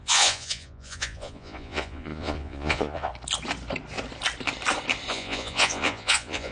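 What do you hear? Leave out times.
Close-miked eating sounds of spicy mixed noodles with vegetables.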